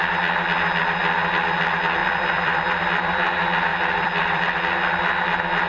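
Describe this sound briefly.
DJI F450 quadcopter's four electric motors and propellers running in flight: a loud, steady whine of several held tones, heard through the GoPro mounted on the frame.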